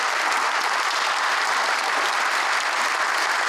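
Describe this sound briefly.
Audience and cast applauding: a steady, dense clapping of many hands that keeps up without a break.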